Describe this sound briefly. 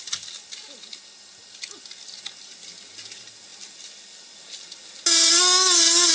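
Petrol chainsaw running at full throttle while cutting into a tree trunk, its pitch dipping briefly several times as the chain bites into the wood.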